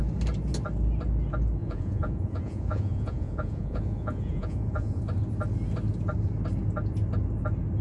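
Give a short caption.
Truck engine running at low speed, heard inside the cab.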